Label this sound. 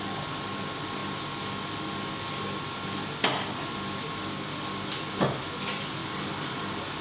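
hum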